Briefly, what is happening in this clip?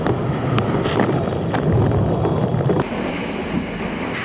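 Wind and seawater spray rushing over the deck of an ocean racing yacht sailing fast, a loud, dense rush of noise with wind buffeting the microphone.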